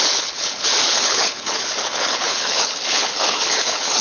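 Thin clear plastic packaging bag crinkling and rustling as it is handled and pulled open, with uneven rustles that are louder in the first second and a half.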